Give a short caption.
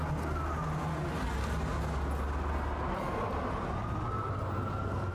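Emergency vehicle siren wailing.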